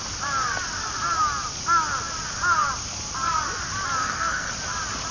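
Several crows cawing over and over, short arching calls following one another in quick succession, over a steady high hiss.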